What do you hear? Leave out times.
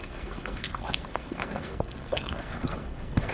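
People eating fish and rice with their hands: chewing and biting, heard as many short wet clicks.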